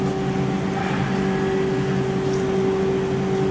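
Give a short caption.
BKN-S82 soft-serve ice cream machine running steadily while it dispenses, its compressors and beater motors giving a constant hum with a few fixed tones.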